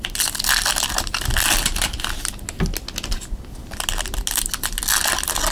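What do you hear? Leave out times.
Plastic wrapper of a trading-card pack being torn open and crinkled by hand, an irregular crackling rustle throughout, with the cards inside handled.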